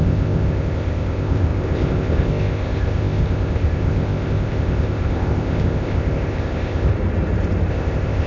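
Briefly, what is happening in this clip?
Steady low rumble of a car driving at highway speed, heard from inside the cabin: engine and tyre noise.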